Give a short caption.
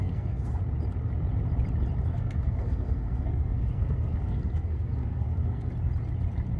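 Wind buffeting the microphone: a steady low, fluctuating rumble with a few faint ticks.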